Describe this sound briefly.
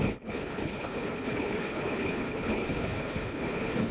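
Stick (arc) welding on a damaged crankshaft journal: the arc crackles and sizzles steadily as weld is laid on, breaking off briefly a few times.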